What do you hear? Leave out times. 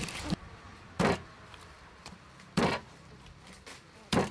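Cleaver chopping snakehead fish into steaks on a wooden chopping board.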